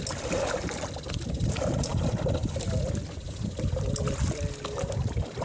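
Kayak paddle strokes: water splashing and trickling off the paddle blades as they dip and lift, over an uneven low rumble.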